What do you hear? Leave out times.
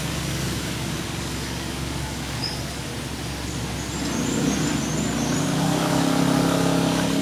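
Steady low background rumble.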